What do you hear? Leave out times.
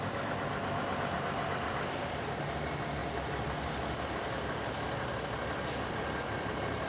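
Vintage buses driving slowly past one after another, their engines running.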